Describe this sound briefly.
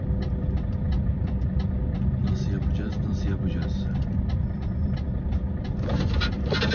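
Diesel engine of a Mercedes-Benz Actros concrete mixer truck, heard from inside the cab while driving through city streets: a steady low drone.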